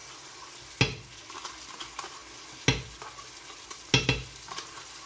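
Tomato-onion masala sizzling gently in a non-stick frying pan as whisked yogurt is spooned in and stirred. About four sharp knocks come from utensils against the pan.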